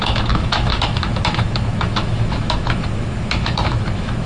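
Typing on a computer keyboard: irregular quick key clicks, with a short pause about three seconds in, over a steady low hum.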